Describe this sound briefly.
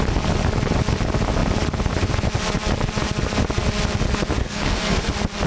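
Wind buffeting the microphone of the camera on a flying drone, over the steady hum of its motors and propellers.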